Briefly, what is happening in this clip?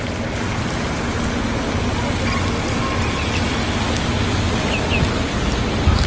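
Steady outdoor rushing noise with a few faint, short, high chirps from birds scattered through it.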